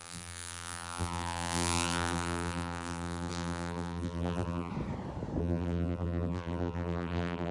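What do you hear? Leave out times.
Turbine engine of an RC F-16 model jet flying past.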